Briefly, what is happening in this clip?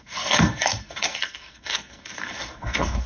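Tarot cards being handled.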